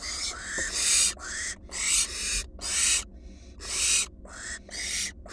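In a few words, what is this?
barn owl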